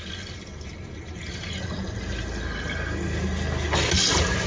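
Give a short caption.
Water running from a kitchen faucet into the sink as the plumbing lines are flushed with antifreeze.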